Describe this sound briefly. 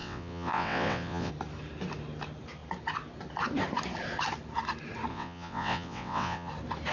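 Wooden stick stirring a thick filler paste of fine sanding dust and wood sealer in a small cup: irregular soft scraping and clicking, over a low steady hum.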